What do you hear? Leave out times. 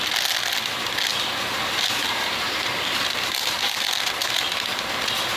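A DaYan + MF8 4x4 speedcube being turned by hand: fast runs of plastic clicking and clacking as the layers turn, in bursts with short pauses, over a steady hiss.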